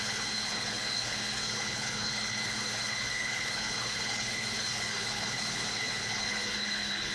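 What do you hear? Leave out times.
Tractor engine running steadily under load, heard inside the cab, with a steady high whine over the engine hum.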